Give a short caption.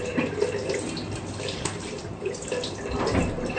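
Water from a tap running and splashing in a bathroom sink.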